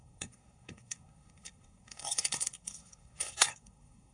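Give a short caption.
Light clicks and taps of a clear acrylic stamp block with a clear rubber-free stamp on it being picked up and handled on a cutting mat.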